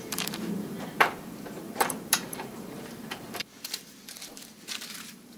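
A handful of sharp, scattered clicks and taps of metal on metal: a hex driver and corner brackets being handled on the screws of a projector-screen frame corner.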